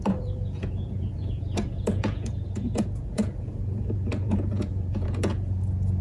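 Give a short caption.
Sharp, irregular clicks and taps of a hand tool working the fasteners of a plastic windshield cowl panel.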